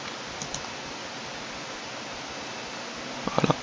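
Steady hiss of recording background noise, with a couple of faint mouse clicks under a second in.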